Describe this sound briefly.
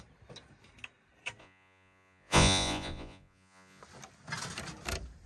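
Clunks, clicks and rattles of a JCB backhoe loader's cab door and fittings.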